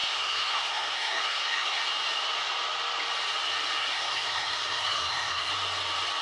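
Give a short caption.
Large sawmill band saw cutting lengthwise through a thick wooden slab as it is fed along the table, giving a steady, loud, hissing noise.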